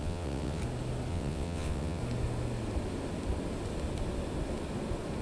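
Wind noise on the microphone, a steady low rush, with a low steady hum underneath that stops about two and a half seconds in.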